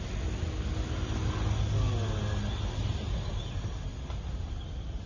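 Car driving along, a low steady rumble of engine and road noise.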